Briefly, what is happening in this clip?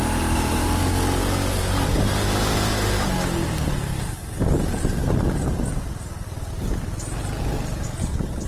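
Motor scooter engine running while being ridden.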